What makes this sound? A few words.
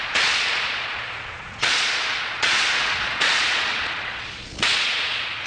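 cracks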